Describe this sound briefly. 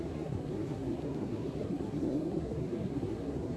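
Steady low rush of wind and breaking sea surf, unbroken throughout.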